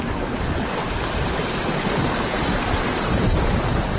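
Whitewater rapids rushing and churning around a kayak, a steady loud water noise.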